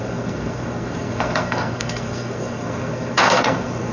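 Burger patties and French toast sizzling in stainless pans on a gas range, over a steady low hum. A few soft clinks come about one and a half seconds in, and near the end there is a brief, loud clatter of kitchenware.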